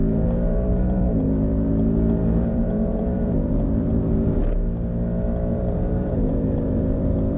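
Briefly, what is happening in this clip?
V8 engine of a 450 hp muscle car accelerating at full throttle from about 60 to 245 km/h. Its pitch rises through each gear and drops sharply at five upshifts.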